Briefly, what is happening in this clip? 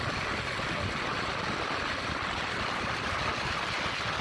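Steady wind rush and running motorcycle noise heard while riding at highway speed.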